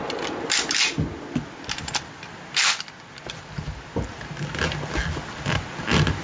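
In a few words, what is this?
rifle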